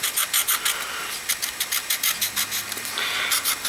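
A permanent marker scribbled in quick short strokes over the metal seating edge of an engine valve, a rapid scratchy rubbing of several strokes a second. This is the marker trick: the ink coats the valve's contact area so that lapping will show where it seats.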